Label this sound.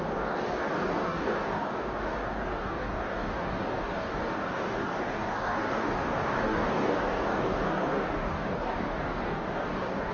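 rumble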